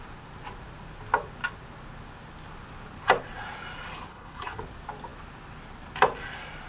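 Chef's knife slicing celery stalks lengthwise on a wooden cutting board. The blade knocks sharply on the board a few times, the two loudest knocks about three seconds apart, and each of those is followed by a brief scraping hiss as the blade draws along the stalk.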